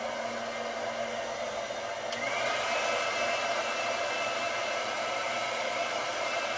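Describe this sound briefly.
Handheld hair dryer blowing steadily.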